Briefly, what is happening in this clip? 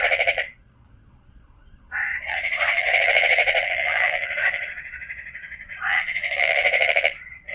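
A frog calling close by.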